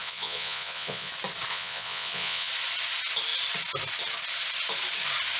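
Rice noodles sizzling in a hot wok as a metal spatula stirs and tosses them, scraping against the pan: a steady frying hiss with irregular scrapes and knocks. White sugar has just gone in and is being stirred through the noodles to melt.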